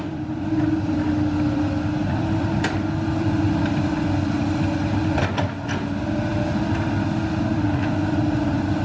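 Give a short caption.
Komatsu PC200 hydraulic excavator's diesel engine running steadily under digging load as the machine scoops and lifts wet soil, with scattered sharp knocks.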